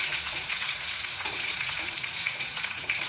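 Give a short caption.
Raw plantain (nendran) chips deep-frying in hot oil in a metal kadai, a dense sizzle that slowly fades. A metal slotted spoon stirring them gives occasional sharp clicks against the pan.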